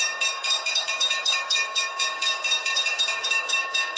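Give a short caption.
Dutch level-crossing warning bells ringing in rapid, evenly spaced strikes as the barrier booms lower, warning of an approaching train.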